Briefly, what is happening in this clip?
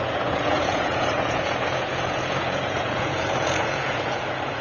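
Tractor engines running steadily as the tractors pull loaded soil trolleys away, the sound slowly growing fainter.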